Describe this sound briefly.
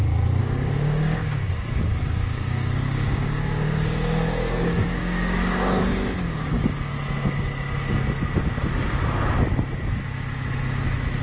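Motorcycle engine accelerating.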